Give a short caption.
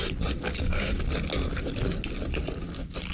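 Close-miked eating: a person chewing and biting food, a dense run of small crackles and clicks.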